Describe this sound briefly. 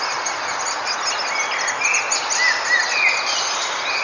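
Several small birds chirping and calling over a steady outdoor hiss.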